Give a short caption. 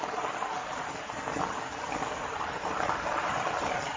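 Steady rush of water running over a rocky ledge.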